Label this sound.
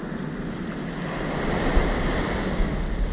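ocean waves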